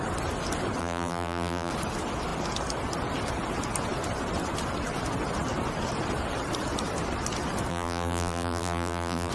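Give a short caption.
Steady rain: an even hiss of falling rain with scattered sharper drop ticks.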